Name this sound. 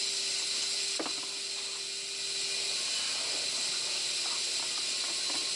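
factory machinery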